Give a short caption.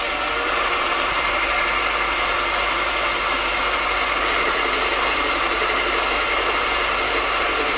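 AMA 714B 500-watt mini lathe running with its spindle turning, giving a steady mechanical whine. The tool is taking a very light pass on unhardened O1 tool steel, barely touching the work.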